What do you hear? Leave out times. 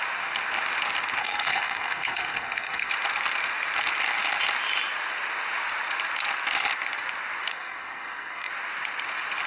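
B'Twin bicycle riding over paving stones: a steady hiss of tyre and wind noise, with several rattling clatters from the bike and its handlebar camera mount as it jolts over bumps.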